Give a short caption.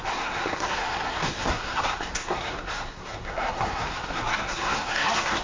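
Plastic packaging rustling, with frequent clicks and knocks of hard plastic parts as drone propeller guards and landing legs are pulled from their box.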